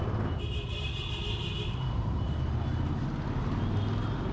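Motor vehicle engine running steadily on the move, a continuous pulsing low rumble. A high-pitched tone sounds over it from about half a second in, for a little over a second.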